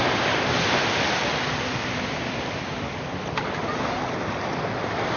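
Small waves breaking and washing up the beach in a steady rush of surf.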